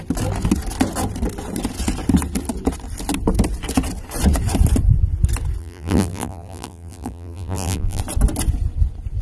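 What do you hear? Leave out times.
Domestic pigeons cooing.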